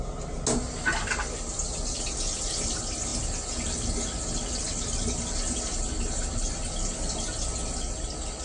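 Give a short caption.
Stainless-steel railcar toilet flushing.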